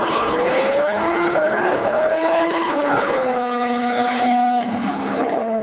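2019 Formula 1 car's 1.6-litre turbocharged hybrid V6 running hard past the microphone, its pitch climbing and breaking at a gear change about one and a half seconds in, climbing again, then stepping down around three seconds in and once more near the end.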